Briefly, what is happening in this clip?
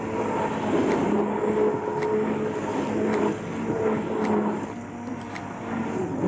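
Immersion (stick) blender running in a steel pot of pancake batter, its motor giving a steady whine over the churning of the liquid.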